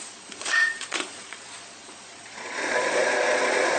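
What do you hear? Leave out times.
A few clicks and knocks.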